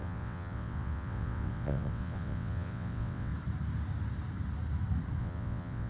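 Road traffic noise by the roadside, with wind rumbling on the phone microphone.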